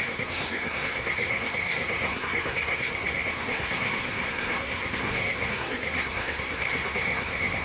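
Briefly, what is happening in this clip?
Paint-spraying equipment running: a steady motor drone under the hiss of a spray gun.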